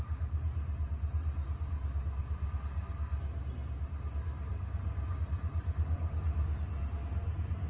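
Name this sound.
diesel locomotive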